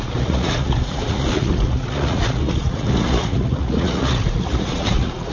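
Shallow seawater splashing and sloshing right at the action camera, with wind buffeting the microphone in uneven gusts.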